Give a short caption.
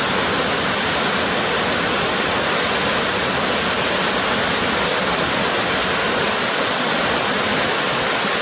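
Waterfall pouring into a churning plunge pool: a steady, unbroken rush of white water.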